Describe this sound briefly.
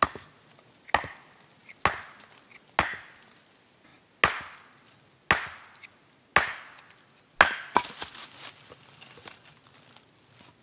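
Hatchet chopping a stick on a tree stump used as a chopping block.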